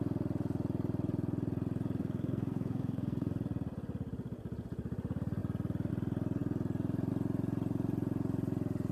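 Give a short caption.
Motorcycle engine running steadily while riding, heard from the bike itself; its deep note dips briefly a few times.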